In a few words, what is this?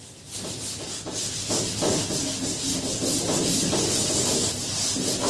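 board eraser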